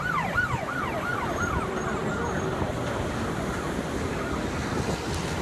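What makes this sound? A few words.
siren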